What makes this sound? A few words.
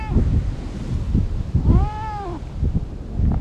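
cat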